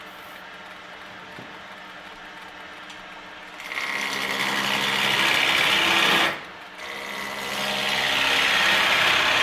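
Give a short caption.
Wood lathe running with a steady motor hum while a tool cuts the spinning wood.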